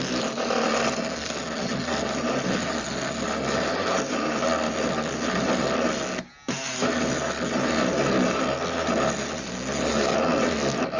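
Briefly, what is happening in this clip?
Battery electric toothbrush converted into a lock pick, buzzing steadily as its vibrating pick rattles inside a small gun safe's keyhole lock to bounce it open.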